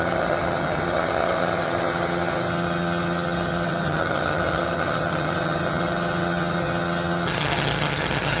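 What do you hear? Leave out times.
Portable air compressor running steadily, pumping air into a telehandler tire through its hose.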